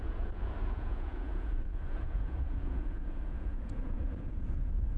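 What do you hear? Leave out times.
Qantas Boeing 737-800's twin turbofan engines at take-off power as it lifts off and climbs away.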